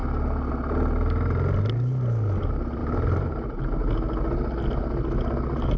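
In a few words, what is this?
vehicle engine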